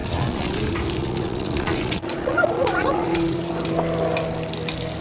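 Water spraying from a garden hose, splashing steadily onto potted plants, soil and wet concrete.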